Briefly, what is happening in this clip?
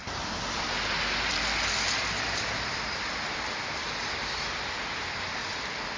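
Street traffic noise.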